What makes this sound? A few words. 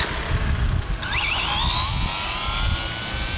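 RC car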